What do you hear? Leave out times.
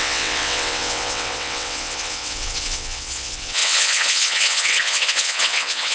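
Beaten egg batter frying in a pan.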